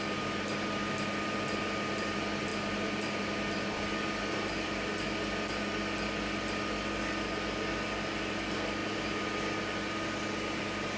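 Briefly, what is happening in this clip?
Steady hum of the Q-switched Nd:YAG laser unit and a cold-air skin chiller, with several steady tones.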